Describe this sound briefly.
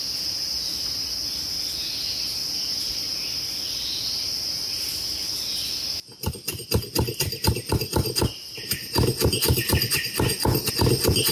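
Steady forest insect chorus with soft crackles of dry mushrooms being handled.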